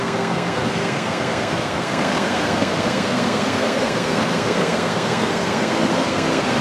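A mountain stream and a small waterfall rush steadily over rocks into a pool. The rushing grows a little louder about two seconds in.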